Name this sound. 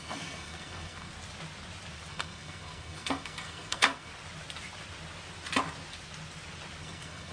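rain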